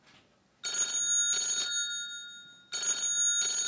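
A phone ringing with a bell-style ring: two rings, each a quick pair of bell-like bursts that ring on briefly.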